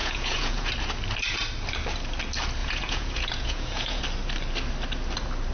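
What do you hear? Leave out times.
Close-up chewing and biting of sushi, with crunching and many small wet clicks, over a steady low hum.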